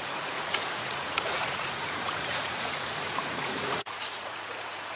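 Shallow river water running steadily around a wader's legs, with a few faint clicks. About three and a half seconds in it drops suddenly to a quieter rush.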